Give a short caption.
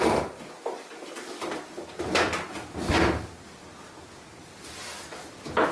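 Indesit washing machine being shoved and worked into a tight cupboard: a few separate scrapes and knocks of its casing and feet.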